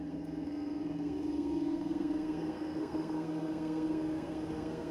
Sound effects > Vehicles
A tram passing by in Tampere, Finland. Recorded with OnePlus Nord 4.